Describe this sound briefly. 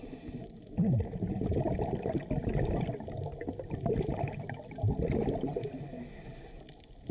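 Scuba regulator breathing underwater.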